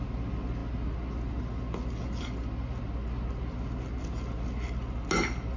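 Knife sawing through grilled steak with a fork holding it, the blade rasping faintly against the dinner plate, then one sharp clink of cutlery striking the plate near the end.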